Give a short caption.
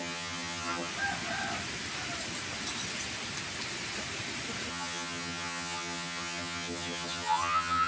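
Chickens calling.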